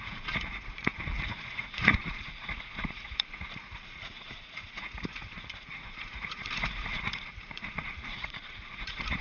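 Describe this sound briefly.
Mountain bike descending a rough dirt trail, heard through a GoPro's housing: a steady rush of wind and tyre noise broken by frequent irregular knocks and rattles as the bike hits bumps.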